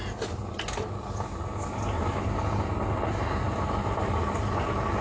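Keurig single-serve coffee maker brewing: a steady low pump hum that grows a little louder about one and a half seconds in, with a few faint clicks.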